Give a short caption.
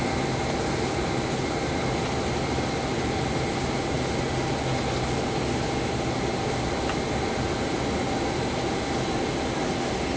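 Steady engine drone with a strong low rumble and faint steady whining tones.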